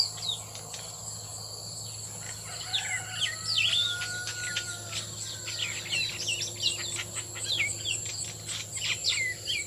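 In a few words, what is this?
birds and rain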